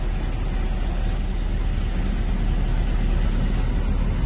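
Truck engine idling, heard from inside the cab: a steady low rumble with an even hiss over it.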